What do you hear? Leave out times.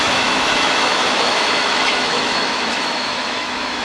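Self-propelled track tamping machine running past on the rails.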